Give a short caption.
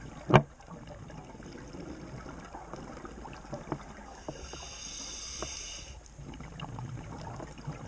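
Scuba diver breathing through a regulator.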